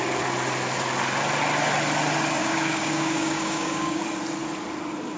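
Mercury 200 OptiMax two-stroke outboard motor running under throttle as the boat pulls away, its propeller churning the water. The engine note rises about halfway through and drops back near the end.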